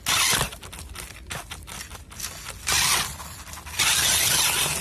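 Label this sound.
RC truck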